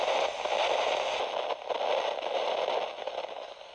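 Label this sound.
crackle noise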